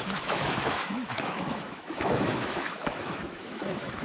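Shallow swamp water sloshing and splashing in irregular swishes as someone moves through it.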